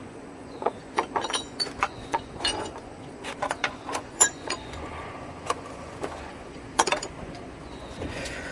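A string of irregular light metallic clinks and taps from hand tools and loose metal parts being handled on the car, loudest about four seconds in and again near the end, over a faint steady hum.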